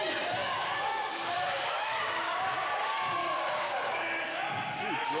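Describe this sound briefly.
Basketball being dribbled on a hardwood gym court, amid many overlapping voices of players and spectators calling out.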